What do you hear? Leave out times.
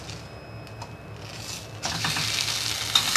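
Oat crepe frying in a lightly oiled stainless steel pan, with a metal spatula clicking against the pan as the crepe is turned over.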